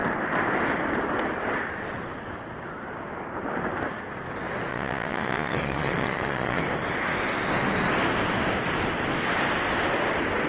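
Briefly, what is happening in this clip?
Continuous scraping hiss of a fast slide over packed snow, mixed with wind buffeting the camera microphone.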